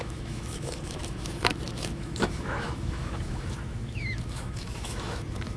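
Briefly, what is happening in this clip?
A Bubba Blade fillet knife cutting into a red snapper on a cutting board: quiet scraping and crunching of the blade through scales and along the bone.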